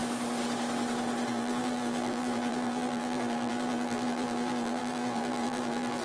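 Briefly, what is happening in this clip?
Benchtop laboratory seed cleaner running with a steady hum as its wire-covered cylinder strips the awns from barley seed.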